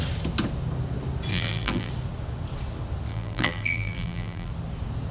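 Steady low hum of a repair shop, broken by tool and metal-part noises from work under a car on a lift: a short ringing clink about one and a half seconds in, then a sharp knock past halfway, followed at once by a brief high squeak.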